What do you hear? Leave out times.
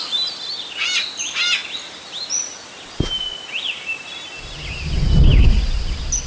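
Outdoor ambience: two slow swells of rushing noise.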